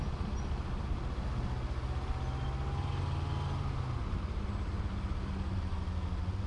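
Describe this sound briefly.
Kawasaki Ninja 300's parallel-twin engine running under the rider in slow city traffic.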